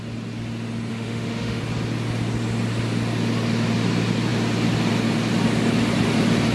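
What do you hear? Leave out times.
Steady drone of a small propeller airplane's engine, heard from inside the cabin.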